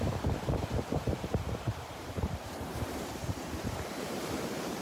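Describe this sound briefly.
Rough Gulf surf breaking and washing up the beach.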